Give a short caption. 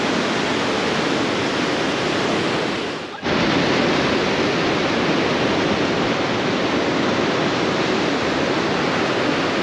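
Steady rush of ocean surf breaking and washing up a sandy beach.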